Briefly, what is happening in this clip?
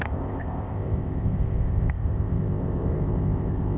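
Air rushing over a GoPro's microphone during a tandem paraglider flight.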